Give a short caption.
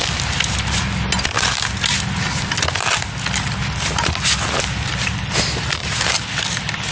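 Kubota compact tractor's diesel engine idling steadily.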